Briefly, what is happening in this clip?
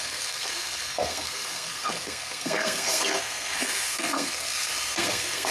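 Freshly added ground onion-tomato masala paste sizzling in hot oil in a frying pan, stirred with a slotted steel spatula.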